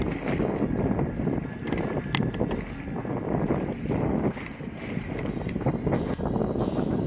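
Wind buffeting an action camera's microphone while a wingfoil board rides over the sea, with water rushing and splashing under the board. The noise is loud and gusty throughout.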